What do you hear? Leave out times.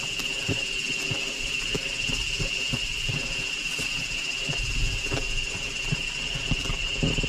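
Steady high-pitched insect drone held at one pitch throughout.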